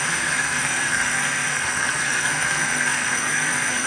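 Electric food processor running steadily, a high motor whine over a low hum, as it blends mayonnaise into a creamy garlic sauce mix.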